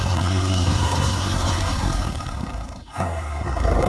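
Tiger growling: long, low, rumbling growls that break off briefly about two and a half seconds in and again about three and a half seconds in.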